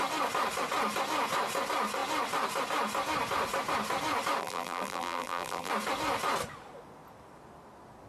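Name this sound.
engine starter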